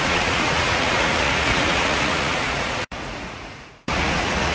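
Steady rain and gusting wind in a summer squall, with wind buffeting the microphone. The sound cuts out abruptly about three seconds in and comes back a second later.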